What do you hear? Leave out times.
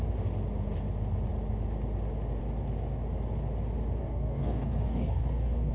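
Dennis Enviro500 MMC double-decker bus's diesel engine heard from inside on the upper deck. It pulls away and accelerates.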